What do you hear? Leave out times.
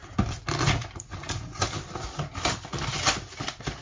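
Cardboard food box being torn open by hand: a run of irregular crackling rips as the glued flaps come apart.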